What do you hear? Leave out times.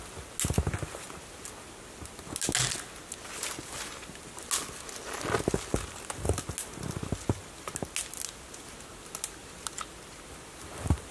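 Dry dead conifer twigs snapping as they are broken off by hand.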